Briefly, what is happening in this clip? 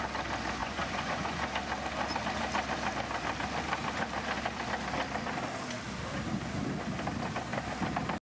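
Shantui crawler bulldozer's diesel engine running steadily with a fast, even clatter as it pushes a pile of gravel.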